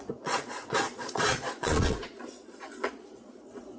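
A knife scraping and slicing through packing tape on a corrugated cardboard box in a run of short rasping strokes, with one heavier thump on the box about two seconds in.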